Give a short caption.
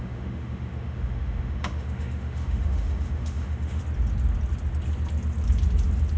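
Engine coolant draining out of the radiator through a disconnected line under the water pump and pouring into a catch pan, growing louder as it goes.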